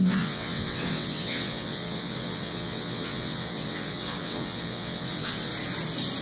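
Kitchen faucet running into a stainless steel sink, a steady hiss of water, cut off at the very end. A short knock sounds a moment in.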